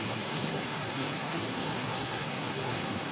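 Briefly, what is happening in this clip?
Steady hiss and rumble of background noise, with no distinct impacts.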